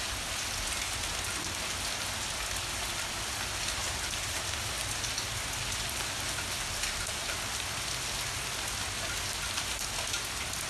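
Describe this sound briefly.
Heavy rain pouring steadily onto a garden, lawn and patio, an even hiss of rain with scattered sharper drop hits.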